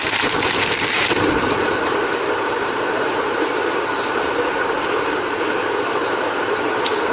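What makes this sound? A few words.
handling noise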